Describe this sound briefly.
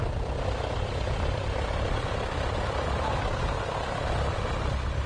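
Zenith CH-200 light plane's engine and propeller running at low taxi power as it taxis on skis over snow, a steady drone with a strong low rumble.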